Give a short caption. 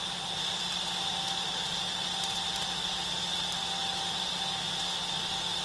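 Steady whirring hum of a small electric cooling fan on a 3D printer, with a high whine over it and a few faint ticks.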